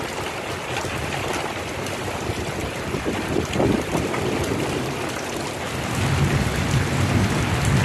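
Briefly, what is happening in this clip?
Thunderstorm.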